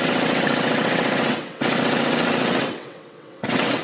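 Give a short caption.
Air-over-hydraulic pump of a shop press running in bursts, driving the ram down onto a connecting-rod wrist-pin bushing tool: a fast, even chattering with a hiss on top.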